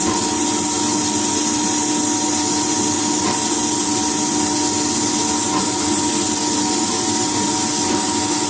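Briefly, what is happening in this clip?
Laser cutting machine running while it engraves lettering into leather: a steady machine hum with several constant tones and an even hiss.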